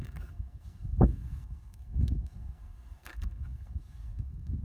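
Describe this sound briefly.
Smith & Wesson Model 17-3 .22 LR revolver being loaded by hand: several small, sharp clicks as cartridges are set into the chambers of the open cylinder, spread out over the stretch. Under them runs a low, uneven rumble on the microphone.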